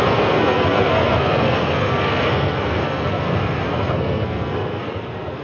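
A loud, steady, low rumbling roar, such as a tall building collapsing, fading over the last two seconds.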